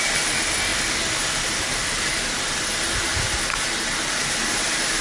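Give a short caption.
Tomix N-gauge 583-series model train running on its track.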